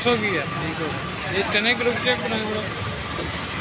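Men's voices talking briefly over a steady background of street traffic noise.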